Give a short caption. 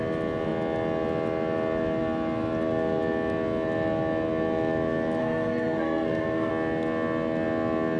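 Airliner engines at takeoff power, heard inside the cabin through the takeoff roll, liftoff and initial climb: a loud, steady drone made of several held tones over a rushing noise.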